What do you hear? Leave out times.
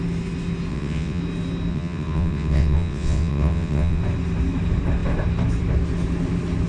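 Alstom Citadis 402 tram running, heard from the driver's cab.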